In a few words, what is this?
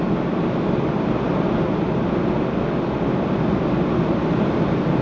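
car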